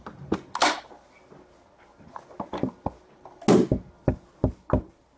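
Cardboard trading card boxes being handled and set down on a table: a run of sharp knocks and taps, the loudest about three and a half seconds in.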